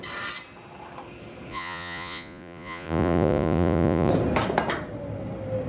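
Table saw cutting triple tenons in wood with a shop-built box joint jig. Two short cuts come first, then a longer, louder stretch of sawing with a few sharp clicks from the jig, and a tone that slowly falls near the end.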